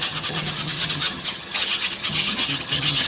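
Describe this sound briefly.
Sandpaper rubbed by hand over a small piece of 2 mm brass sheet in quick back-and-forth strokes, smoothing and polishing the cut brass motif, with a few brief pauses.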